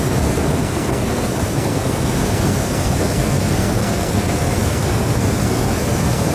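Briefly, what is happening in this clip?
Steady, loud rushing noise of engines and airflow inside a military transport aircraft's cargo hold in flight. Its tone shifts at a few points.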